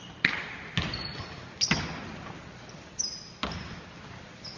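Basketball bouncing on a wooden gym floor, about four sharp bounces at irregular spacing, with brief high-pitched sneaker squeaks in between.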